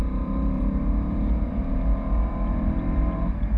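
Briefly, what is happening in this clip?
BMW E92 M3's V8 engine heard from inside the cabin over a steady heavy rumble of road and wind noise.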